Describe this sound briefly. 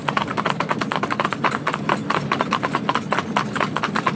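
Hooves of three Shetland ponies trotting together on a tarmac road: a rapid, steady run of overlapping clip-clop hoofbeats.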